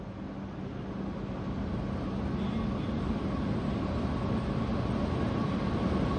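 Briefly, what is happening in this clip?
WAP-7 electric locomotive and its express train passing on the adjacent track inside a rock tunnel.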